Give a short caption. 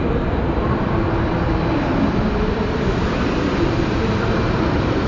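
Busy railway station ambience: a steady low rumble of trains and station machinery, with distant voices faintly mixed in.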